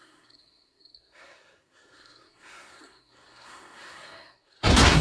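Hushed, tense quiet: soft breaths and sighs and a faint, steady chirping of insects. About four and a half seconds in, a sudden loud burst of sound cuts in.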